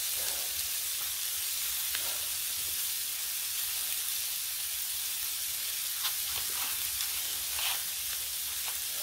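Ground tri-tip burger patties frying on a hot Blackstone steel flat-top griddle: a steady sizzle with a few small pops and crackles.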